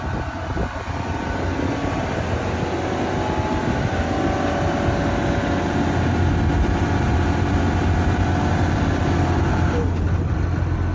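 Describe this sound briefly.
Diesel engine of a wheel loader with a bale squeeze attachment running under load.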